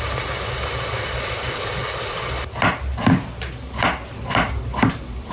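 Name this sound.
knife chopping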